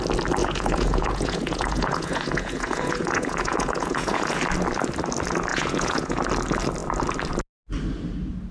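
A pot of beef stew with pak choy bubbling at a simmer, a dense crackle of small popping bubbles. It cuts off abruptly near the end, leaving only faint room sound.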